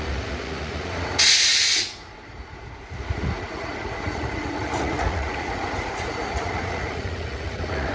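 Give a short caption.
Yang SMV-1000 CNC vertical machining center running: a steady machine hum, broken by several short blasts of compressed-air hiss and a few sharp clunks.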